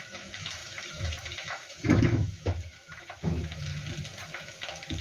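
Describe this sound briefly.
Kitchen tap water running in the sink.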